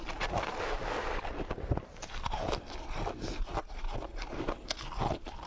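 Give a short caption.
Close-miked crunching of shaved ice: a spoon scraping through a tray of shaved ice and icy mouthfuls being bitten and chewed, a dense crackle that hardly lets up.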